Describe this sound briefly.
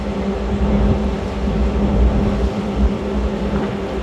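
Tugboat engine running steadily under way, heard from on board: an even hum with a low, uneven rumble beneath it.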